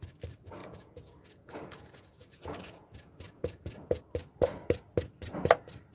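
Thin plastic bottle handled and squeezed close to the microphone: a quick run of clicks and crackles, about four a second, with rustling scrapes between them and the sharpest crack near the end.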